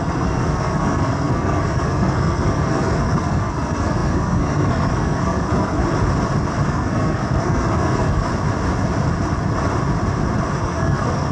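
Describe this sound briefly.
Motorcycle engine running in a steady, unbroken drone, mixed with a rushing noise.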